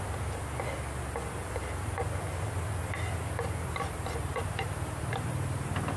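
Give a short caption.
Oil in a small cast iron skillet on a SOTO gas canister stove, with chopped garlic frying in it.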